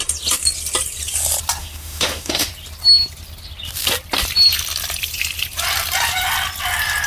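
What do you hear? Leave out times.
Thin plastic bags crinkling and rustling as they are handled and emptied of raw shrimp and fish.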